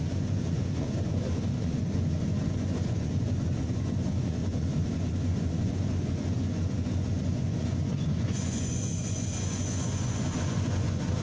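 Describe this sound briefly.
Hitachi diesel-electric locomotive running steadily under way, its engine giving a deep, even drone.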